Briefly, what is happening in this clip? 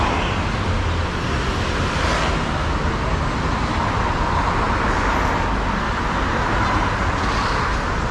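Steady road traffic noise: a continuous rumble of cars and other vehicles on a busy city road close by.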